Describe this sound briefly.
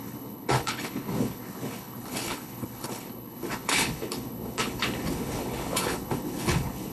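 Ergobaby Metro+ compact stroller being unfolded by hand: handling rattle from the frame and a few sharp clicks as its joints open out.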